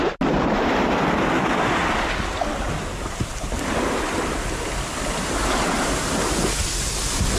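Small waves washing onto a sandy beach: a steady hiss of surf that swells and eases, with some wind on the microphone.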